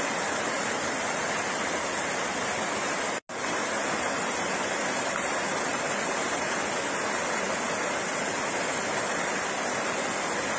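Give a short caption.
Flowing water rushing steadily, an even, unchanging wash of noise.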